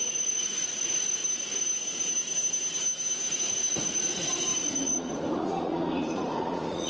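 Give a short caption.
W7 series Shinkansen train pulling away.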